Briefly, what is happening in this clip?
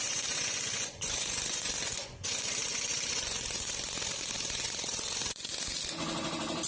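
Chicago Pneumatic impact wrench hammering continuously on the clutch hub nut of a Bajaj CT100 motorcycle engine, working at a nut the mechanic calls tight.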